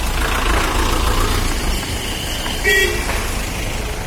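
Road traffic noise on a bridge with a steady low rumble, and a short vehicle horn toot about three seconds in.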